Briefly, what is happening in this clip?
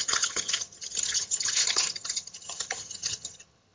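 Plastic wrapper crinkling and tearing as a small LED-strip remote control is unwrapped.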